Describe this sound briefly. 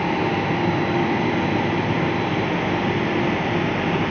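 Machinery of a water-supply pump house running.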